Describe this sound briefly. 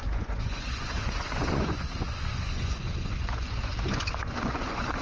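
Wind buffeting the microphone of a Canyon Neuron mountain bike on a dirt-trail descent, with the tyres crunching over loose stones and short clicks and rattles from the bike.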